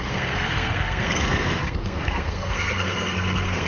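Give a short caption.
Small electric motors and geared drivetrains of radio-controlled rock crawlers whining steadily as the trucks drive over dirt and rock.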